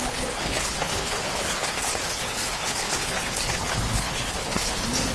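Rain falling steadily on wet concrete and roofs: an even hiss with many scattered, individual drop taps.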